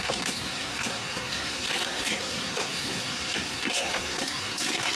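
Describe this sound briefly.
Camping gear being handled while setting up camp: an irregular run of sharp clicks, knocks and light metallic jangles over a steady background hiss.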